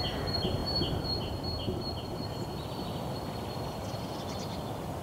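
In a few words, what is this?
bird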